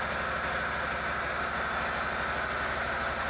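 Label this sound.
motorcycle engine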